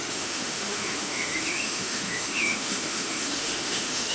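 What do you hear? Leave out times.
Outdoor nature ambience: insects buzzing and trilling, with scattered short bird chirps over a steady hiss.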